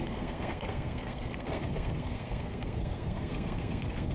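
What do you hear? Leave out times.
Wind buffeting the microphone of a helmet-mounted action camera on a mountain bike descending a dirt trail, with a steady low rumble of tyres on the dirt and occasional small clicks and rattles from the bike.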